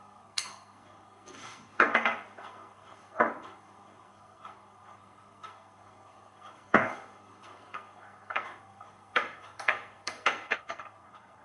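Small metal spoon tapping and scraping against small glass bowls as thick lotion is scooped and stirred. There are scattered single clinks, then a quick run of small clinks near the end as the stirring starts.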